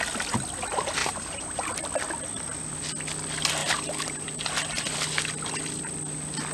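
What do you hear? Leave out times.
Shallow pond water splashing and sloshing in irregular bursts as a hooked bass thrashes at the bank and a man wades in to land it by hand.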